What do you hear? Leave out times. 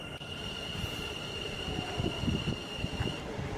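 NS Sprinter New Generation electric multiple unit, two coupled units, pulling slowly into a platform.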